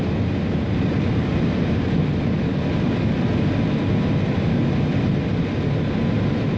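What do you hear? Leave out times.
Shanghai Transrapid maglev train running along its guideway, heard inside the driver's cab: a loud, steady, even rumble with no rhythm or clatter.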